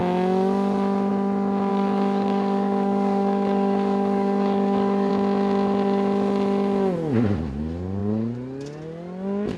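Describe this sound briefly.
Rally cars' turbocharged four-cylinder engines at a stage start: a Citroën DS3 rally car accelerates away, its revs rising and falling through quick gear changes with sharp cracks from the exhaust.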